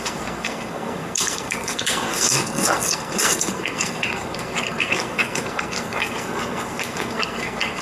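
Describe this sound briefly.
Close-miked eating of spicy cold noodles with young radish kimchi stalks and dumplings: wet chewing, biting and crunching.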